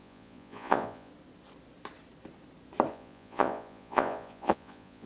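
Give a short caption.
Kitchen knife slicing a king oyster mushroom into strips on a cutting board.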